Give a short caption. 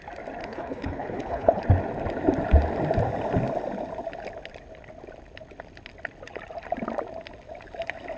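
Water sloshing and gurgling around a camera held just below the sea surface.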